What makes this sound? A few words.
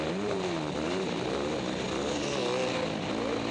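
dirt bike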